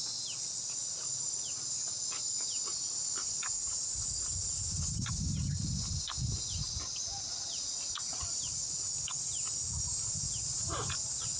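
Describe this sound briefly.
Steady high-pitched chorus of insects chirring without a break, swelling and easing slightly, with scattered faint clicks.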